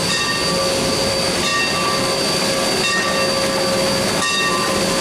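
Steam locomotive moving slowly along the track, with a steady hiss and running noise under a ringing metallic clank that repeats about every second and a half.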